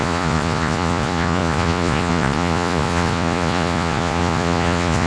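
Steady hiss of rain falling, with the odd single drop ticking now and then.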